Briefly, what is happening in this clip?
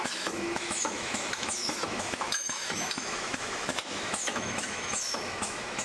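Automated transmission-gear crimp machine's push-off test station running through its cycle.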